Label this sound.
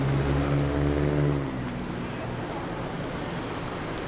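crossing signal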